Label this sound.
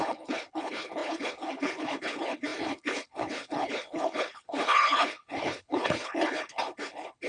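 animal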